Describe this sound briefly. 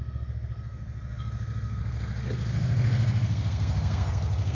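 An engine idling.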